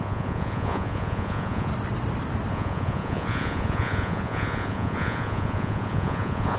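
Mallards quacking: a quick run of about five short harsh quacks in the middle, with single quacks before and after, over a steady low rumble.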